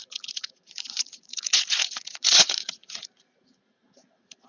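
A foil trading-card pack being torn open and crinkled by hand: a run of crackling rustles, loudest about two seconds in, that stops after about three seconds, leaving a few faint ticks.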